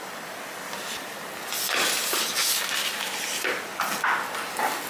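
Block of raw pork being lifted from its meat tray and set down on a plastic cutting board: a sharp knock about two seconds in, then handling noises and a few light clicks.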